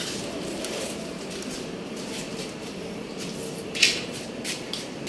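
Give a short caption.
Goats shuffling in a straw-strewn pen: scattered short rustles and scrapes over a steady background hum.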